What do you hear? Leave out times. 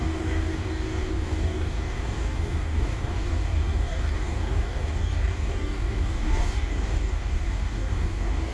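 Dennis Trident double-decker bus under way, heard from the upper deck: a steady low engine drone and road rumble.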